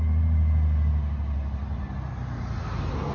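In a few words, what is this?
truck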